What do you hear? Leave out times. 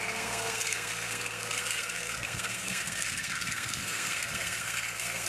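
Skid-steer loader's engine running steadily under load while its front-mounted forestry mulcher shreds brush.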